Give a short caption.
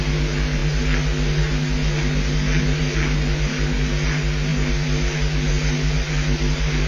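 Steady electrical hum and hiss from a nest webcam's audio feed, with faint scattered clicks.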